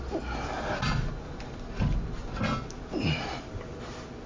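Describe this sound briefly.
Metal knocks and clunks from a Tremec TKO 600 five-speed transmission's aluminium case bumping against the car's transmission tunnel and brace as it is pushed up by hand, the case catching on the tunnel.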